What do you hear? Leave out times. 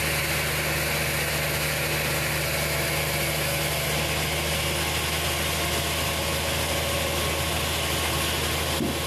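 Sawmill's stationary engine running steadily at an even idle.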